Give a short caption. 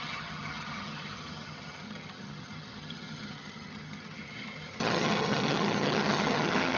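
Airbus Helicopters EC155B1 twin-turbine helicopter running on the ground with its rotors turning, ahead of take-off.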